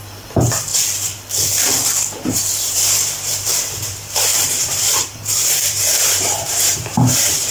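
Plastic cling film crinkling and rustling as a raw chicken fillet is laid on it and the film is folded over, on a wooden board, with a soft knock about half a second in and another near the end.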